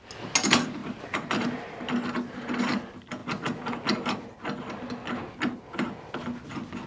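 Four-jaw lathe chuck's jaw screw being wound with a chuck key: a run of irregular metallic clicks and rattles as the jaw is moved.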